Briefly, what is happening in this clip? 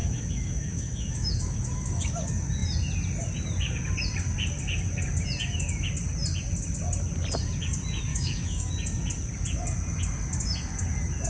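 Birds chirping.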